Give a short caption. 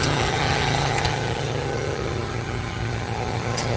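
Predator 4375 portable gasoline generator running steadily under load.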